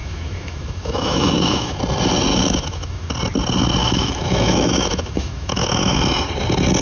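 Pencil scratching across paper in several strokes while writing a cursive letter M, starting about half a second in, with a couple of light clicks between strokes.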